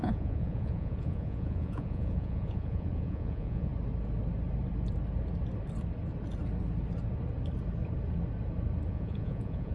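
A person chewing food, with small mouth sounds and a few faint clicks, over a steady low hum inside a car.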